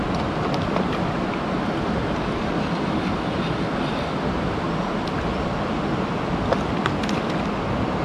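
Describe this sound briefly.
Steady rush of flowing river water.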